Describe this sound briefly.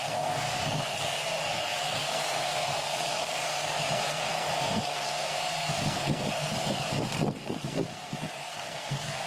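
Electric sheep shears running steadily, the handpiece's comb and cutter clipping wool from a sheep's belly.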